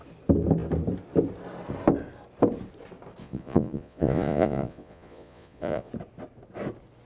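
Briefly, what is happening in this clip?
A laminated wood beam being manhandled into place against other timbers: irregular wooden knocks, bumps and scrapes, wood rubbing on wood as it is slid and seated.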